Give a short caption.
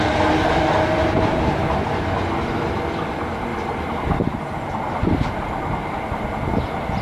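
NJ Transit passenger train passing at close range, its coaches clicking over the rail joints.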